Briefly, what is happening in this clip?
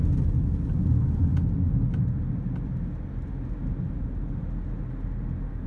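Road noise heard inside a moving car: a steady low rumble of tyres and engine.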